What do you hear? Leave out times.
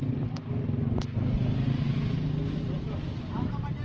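A motor vehicle's engine running close by, a steady low rumble, with voices in the background and a few sharp clicks.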